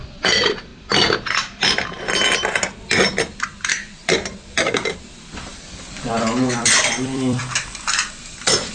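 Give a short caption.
Dishes, pots and metal cutlery clattering and clinking in a rapid, uneven run of knocks.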